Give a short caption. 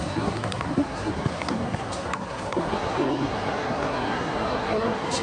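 A steady rushing noise, with a few light clicks and some faint, brief low-pitched sounds.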